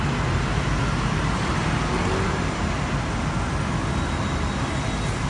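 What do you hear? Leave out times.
City street traffic: a steady rumble of car engines and tyres going by.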